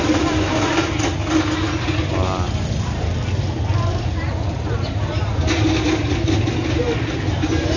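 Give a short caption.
A motorbike engine running steadily close by, a low rumble with a steady hum, with market voices in the background.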